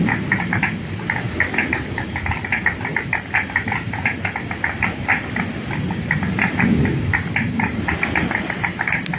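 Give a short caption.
Outdoor morning ambience.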